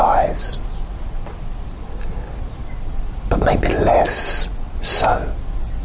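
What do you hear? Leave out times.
Whispered speech.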